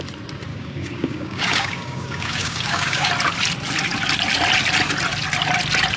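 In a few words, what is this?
water splashing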